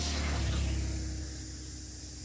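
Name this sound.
vehicle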